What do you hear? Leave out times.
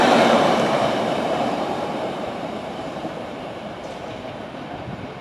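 Passenger train coaches rolling past close by.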